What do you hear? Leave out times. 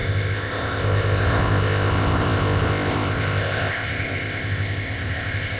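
Triumph Speed Twin's parallel-twin engine and exhaust running under way, the revs climbing and dropping back several times.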